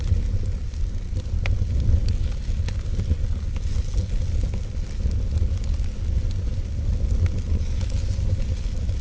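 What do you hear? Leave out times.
Wood fire burning in a fireplace: a steady low rumble of flames under frequent small crackles and pops from the burning logs.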